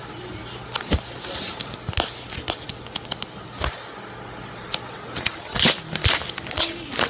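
Scattered clicks and knocks of fingers handling the recording device close to its microphone. The loudest is about three and a half seconds in, with a cluster of them near the end.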